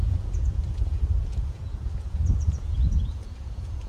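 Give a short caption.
Wind buffeting a phone's microphone.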